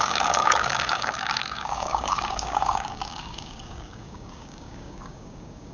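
Coffee poured from a stainless-steel stovetop moka pot into a cup: a splashing stream that runs for about three seconds and then stops.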